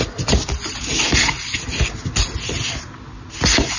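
Baseball trading cards being handled and flipped through one by one: faint, scattered taps and slides of card stock, with a sharper pair of taps near the end.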